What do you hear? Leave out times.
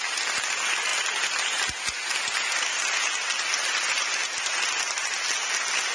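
Audience applauding.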